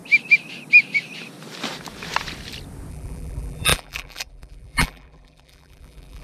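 A run of short, high whistled wigeon calls, then two shots from a pump-action shotgun about a second apart, with the pump clicking as it is worked between them.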